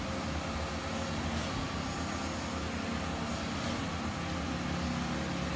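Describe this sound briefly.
Junjin JJRZ50-5.16HP truck-mounted concrete boom pump running steadily while pumping concrete.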